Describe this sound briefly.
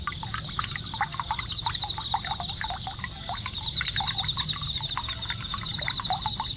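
Water from a small 5-volt submersible solar pump's jet splashing and trickling steadily back onto a pond surface. Short, high, rapid trills recur several times over it.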